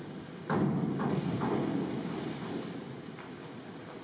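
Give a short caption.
A diver's springboard takeoff and entry splash into a pool.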